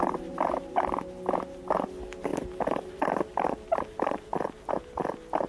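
Raccoon giving a quick series of short purring calls, about three a second.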